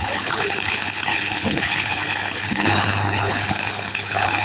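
Stick-welding arc from a heavy-duty 600-amp transformer welding set, crackling and hissing steadily over the set's low transformer hum. The arc breaks off suddenly near the end.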